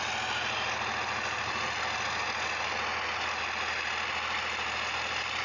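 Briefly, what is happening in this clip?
Diesel engine of a Liebherr truck-mounted crane running steadily.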